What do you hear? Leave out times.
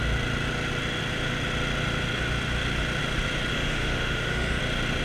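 ATV engine running steadily under way.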